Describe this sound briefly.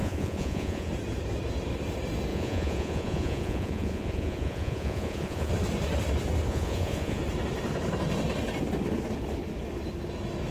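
A train rolling past, its wheels clattering steadily over the rail joints.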